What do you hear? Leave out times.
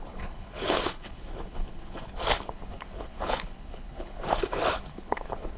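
A person slurping and chewing instant fried noodles (spicy Peyoung yakisoba).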